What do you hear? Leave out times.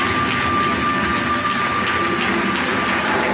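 Audience applauding and cheering.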